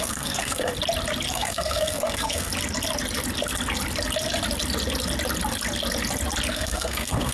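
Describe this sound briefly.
Steady trickling and bubbling of aquarium water, with a low hum underneath that swells now and then.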